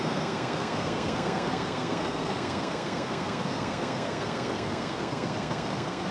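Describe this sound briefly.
Steady rain falling on a pond's surface, an even hiss of many drops.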